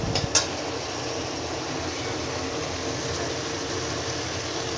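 A metal spatula knocks and scrapes against a metal kadai a few times in the first half second, then a steady low hiss with a faint hum carries on.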